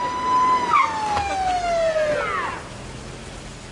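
Police car siren sounding briefly: a single wail rising, then falling away over about two seconds, with a short yelp about a second in.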